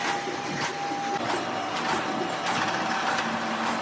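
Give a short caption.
Repeated hammer blows and metal clanks on the steel parts of an oil expeller machine being assembled, over the steady whine of running workshop machinery whose pitch shifts with each cut.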